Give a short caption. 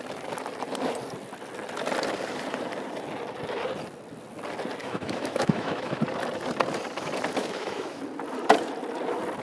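2013 Norco Truax hardtail mountain bike riding fast down a dry dirt and gravel trail: tyres rumbling and crunching over the loose surface, with frequent rattles and knocks from the bike over bumps.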